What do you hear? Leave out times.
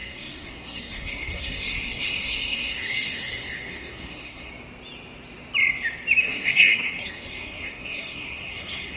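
Birds chirping and calling.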